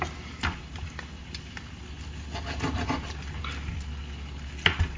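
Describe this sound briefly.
Raw chicken leg quarters being trimmed by hand with a kitchen knife on a plastic cutting board: skin and fat pulled and torn away, with knife strokes and taps on the board, in irregular bursts.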